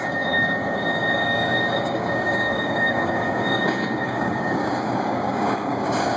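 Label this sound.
locomotive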